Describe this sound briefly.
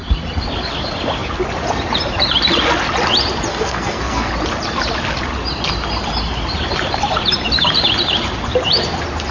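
Small waves lapping and trickling over a pebble shore.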